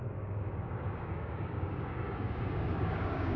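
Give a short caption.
Jet airliner on landing approach passing low overhead.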